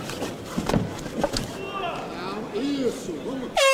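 A few sharp thuds of strikes and bodies on the canvas with shouting voices, then, just before the end, the end-of-round horn sounds with a loud, steady, buzzing tone as the round clock reaches zero.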